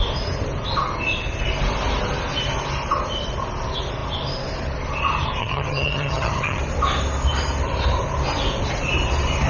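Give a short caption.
Outdoor ambience: a continuous high-pitched insect drone that shifts pitch a few times.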